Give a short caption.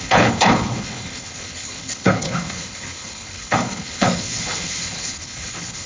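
Metal tongs clicking and clacking against a charcoal grill's wire grate as chicken pieces are turned.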